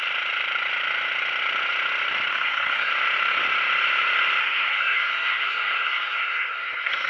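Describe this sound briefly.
Racing kart engine running hard at speed, with wind rush and chassis rattle.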